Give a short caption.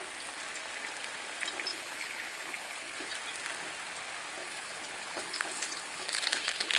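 Batter frying in oil in the hollows of an appa pan.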